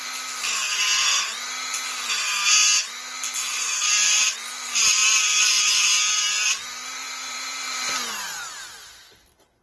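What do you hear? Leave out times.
Handheld rotary tool grinding into a coconut shell.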